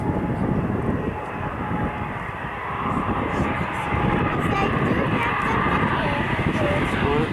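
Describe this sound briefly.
A twin-engine business jet landing, with wind buffeting the microphone as it comes in on approach with a faint engine whine.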